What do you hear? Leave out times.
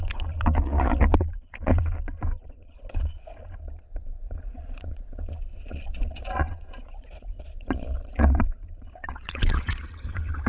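River water sloshing, splashing and gurgling around an action camera being dipped in and out of the water, with muffled underwater rumble and knocks from the camera being handled.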